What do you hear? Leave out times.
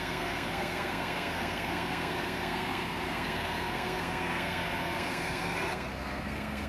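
Loaded Tata truck's diesel engine running as the truck pulls slowly off the ferry ramp and up the bank.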